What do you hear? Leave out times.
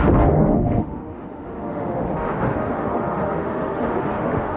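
Whitewater rapids rushing loudly right at a kayak-mounted camera, a dense roar with deep rumble and wind buffeting on the microphone.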